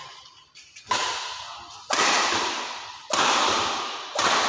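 Badminton rackets striking a shuttlecock in a rally: four sharp cracks about a second apart, each trailing off with echo in the hall.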